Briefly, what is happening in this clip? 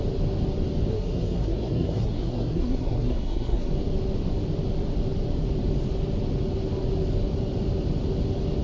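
Steady rumble of an MTR Tseung Kwan O Line electric train running between stations, heard inside the passenger car, with a steady humming tone over the rumble.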